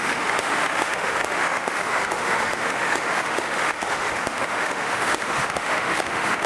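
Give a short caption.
Audience applauding steadily, a dense, even clapping sustained without a break.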